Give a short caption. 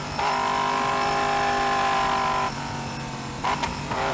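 2016 Yamaha R1's crossplane inline-four engine running under way through its custom one-off exhaust. The note rises and falls with the throttle.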